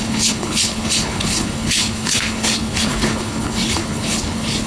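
A paintbrush stroking a coffee wash onto paper: a run of faint, short swishes, irregularly spaced, the clearest about two seconds in.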